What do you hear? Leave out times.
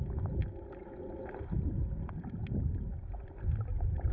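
Underwater noise over a coral reef.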